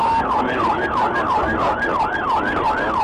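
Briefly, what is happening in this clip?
Police car siren on a fast yelp, its pitch sweeping rapidly up and down without a break, with the pursuing cruiser's engine and road noise beneath.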